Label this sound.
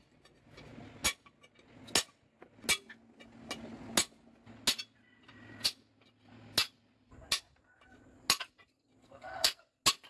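hammer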